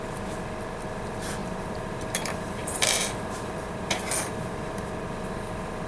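A few light clinks and a short clatter as metal dental instruments and a dental stone model are set down against a ceramic mixing palette, the loudest about two and a half seconds in, over a steady background hum.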